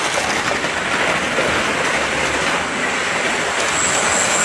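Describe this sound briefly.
Model train locomotives running round the layout: a steady whirring rumble of electric motors and metal wheels on the track.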